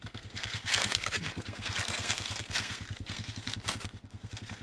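A small engine idling steadily with a fast, even low throb. Over it comes the crackle and rustle of dry leaves being pushed aside by hand, loudest about a second in.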